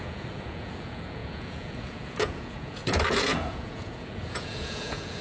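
Makgeolli poured from a bottle into wooden cups, with light knocks of bottle and cups on a metal tray and a short louder rush about halfway through, over a steady low rumble.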